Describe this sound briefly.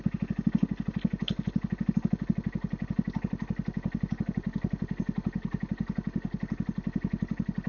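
Custom Yamaha Blaster quad with a Suzuki 500cc twin-cylinder motorcycle engine idling steadily.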